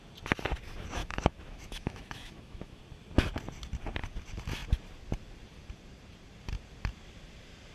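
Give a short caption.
Steady rush of ocean surf and wind, broken by two bursts of sharp crackling clicks.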